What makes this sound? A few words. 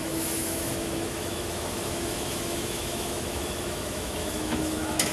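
ambient noise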